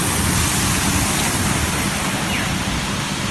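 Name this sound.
waterfall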